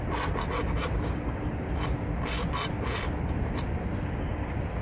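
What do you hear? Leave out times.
A plastic squeeze bottle of thick, nearly used-up liquid attractant being squeezed over a carp-bait stick: a run of short scrapes and rustles.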